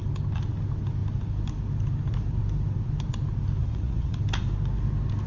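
A few scattered sharp clicks from working a computer, over a steady low hum of room and computer noise.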